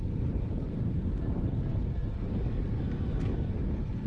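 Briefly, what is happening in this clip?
Steady wind rush on the microphone with tyre rumble from a bicycle riding along a paved path.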